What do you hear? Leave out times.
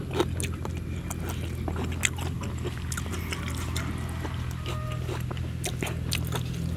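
A person chewing food close to the microphone, with many irregular wet smacks and clicks of the mouth.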